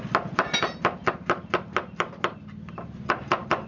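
Hand-forged cleaver, made from tractor plough-disc steel, chopping a vegetable on a wooden cutting board: rapid sharp chops about five a second, with a short pause about two and a half seconds in before the chopping resumes.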